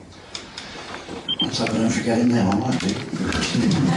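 A man's voice talking over a microphone in a small room, starting after a quiet pause of about a second and a half. Two short sharp clicks come near the end.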